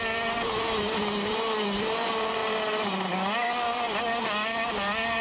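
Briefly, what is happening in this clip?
A TM KZ10 125cc two-stroke shifter kart engine heard from on board, revving high and dropping back again and again as the kart accelerates and slows through corners.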